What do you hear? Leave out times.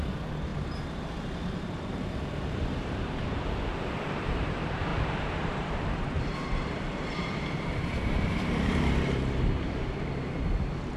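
Steady city street traffic noise with a low rumble.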